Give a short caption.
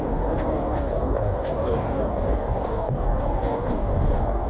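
Steady rumbling wind noise on the microphone, mixed with a water-fed pole brush scrubbing and spraying water on conservatory glass.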